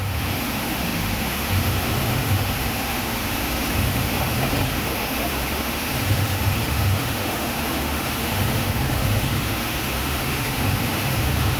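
An engine running steadily at a low idle, with voices of people around it.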